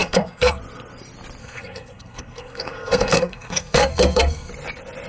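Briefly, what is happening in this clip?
Hand carving tools, a small gouge and a carving knife, cutting into cottonwood bark: short scraping, clicking cuts in bunches of a few strokes, with pauses between the bunches.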